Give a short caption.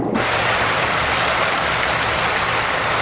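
Muffled, low gurgling of stream water.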